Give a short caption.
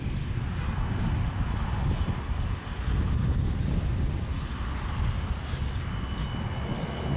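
Steady low rumble of outdoor city street ambience.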